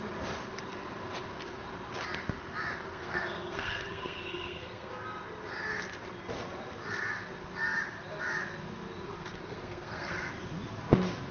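Crows cawing repeatedly, about nine short harsh calls, over a faint steady hum, with one sharp knock near the end.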